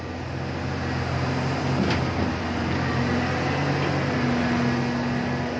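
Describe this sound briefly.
Hydraulic log-grapple crane working: a steady machine drone from its engine and hydraulics.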